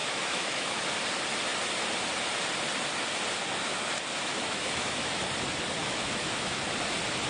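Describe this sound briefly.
Small waterfall below a mill pond, running high and fast after heavy rain, with whitewater rushing and splashing over rocks in a loud, steady rush.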